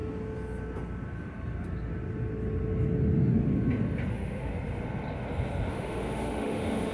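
Interior running noise of a SEPTA Kawasaki light-rail trolley car under way: a steady rumble of wheels on rail and motors. It grows louder about one and a half to three and a half seconds in, then settles.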